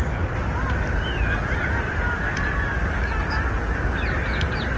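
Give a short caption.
Boeing 787-9 Dreamliner climbing out after take-off, heard from a distance: a steady low rumble with a faint, wavering whine over it. Small birds chirp now and then.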